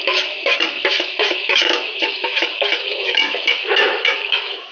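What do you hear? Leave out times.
Metal spoon stirring green peas in fried masala in a metal pan, quick repeated scrapes and clicks against the pan over a light sizzle of frying.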